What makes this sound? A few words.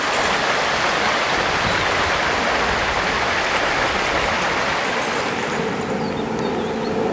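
train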